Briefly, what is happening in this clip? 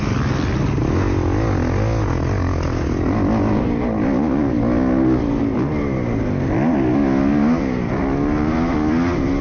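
Motocross dirt bike engine being ridden hard, its pitch climbing and dropping again and again as it revs up and shifts through the gears.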